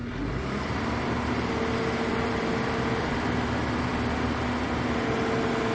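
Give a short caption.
Diesel engine of a Takeuchi compact track loader running steadily.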